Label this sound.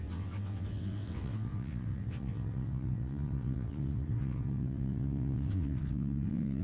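car engine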